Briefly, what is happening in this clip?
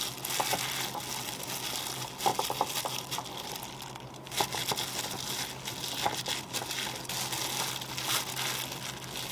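Gloved hands mixing and squeezing a raw salmon burger mixture and shaping it into patties: the thin plastic glove crinkles and the mixture squishes, in irregular bursts.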